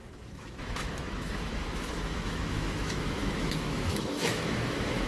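Steady rushing air noise from a supermarket entrance's ventilation, starting about half a second in, with two sharp clicks near the end.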